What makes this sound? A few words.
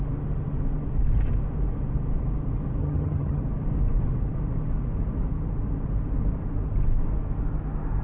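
car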